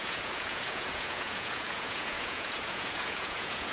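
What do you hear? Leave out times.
Steady rain, an even hiss with a few sharper drop ticks.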